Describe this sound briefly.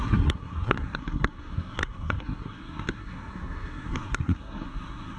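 Tall waterfall rushing: a loud, steady roar of falling water.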